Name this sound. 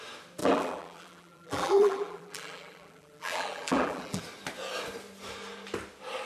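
breathing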